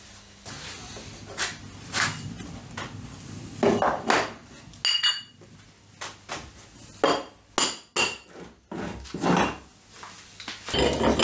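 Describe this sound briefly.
Barbell weight plates being lifted, slid and set down on a wooden workbench, giving irregular knocks and clanks as they hit each other and the wood, a few with a short metallic ring.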